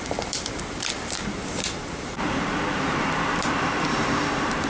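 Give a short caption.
Kitchen knife blades clicking and tapping against a cutting board as they cut through a chilled sheet of ganache, with brief scrapes of the blade and rustling of parchment paper.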